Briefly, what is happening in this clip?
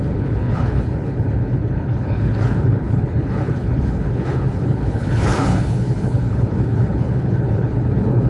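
Steady low rumble of road and engine noise heard inside a moving car's cabin, swelling slightly a few times, with a few faint clicks.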